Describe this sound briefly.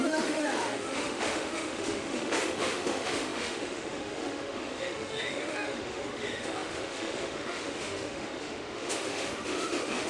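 Passenger train running across a steel truss railway bridge, heard from inside the coach: a continuous rumble and rattle with bursts of clacking from the wheels on the track.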